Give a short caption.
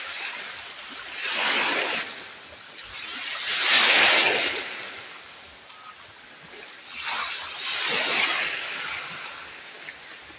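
Small sea waves breaking and washing up a sand and shell beach among rocks.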